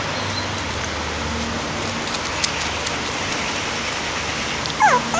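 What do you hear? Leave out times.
Bichon Frisé puppies yipping.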